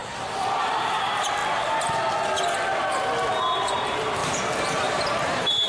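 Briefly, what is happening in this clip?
Echoing din of a large hall full of volleyball courts: many overlapping voices talking and calling out, with sharp ball hits now and then and short high squeaks of court shoes.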